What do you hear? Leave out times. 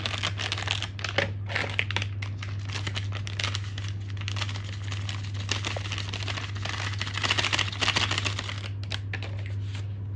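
Crinkling and tearing of a spice-mix packet handled by nitrile-gloved hands.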